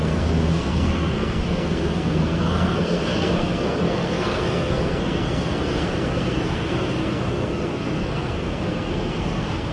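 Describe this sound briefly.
Road traffic passing beside the promenade.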